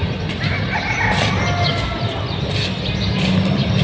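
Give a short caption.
Footsteps of a man in slippers slapping on a tiled rooftop floor.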